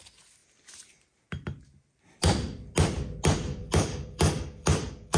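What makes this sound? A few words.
hammer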